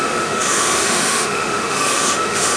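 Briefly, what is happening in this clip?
Central Machinery narrow-belt sander running with a steady whine while a wooden panel is pressed against the belt to round off its corners.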